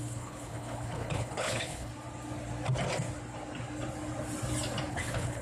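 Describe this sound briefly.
Komatsu PC70 excavator's engine running steadily under load while the bucket digs into the pond bank, with a string of sharp knocks and scrapes from the bucket and arm.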